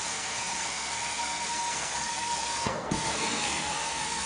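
Carpet-cleaning extraction wand (a Sapphire wand) on a rinse-and-extract pass: a steady hiss of rinse spray and suction air rushing into the wand, with a faint steady whine under it. The hiss breaks off for an instant about three seconds in.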